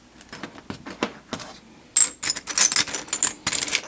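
Pieces of stained-glass scrap clinking against each other and the glass dish as they are rummaged through and picked out. A few faint clicks, then from about halfway a quick run of sharp, bright clinks.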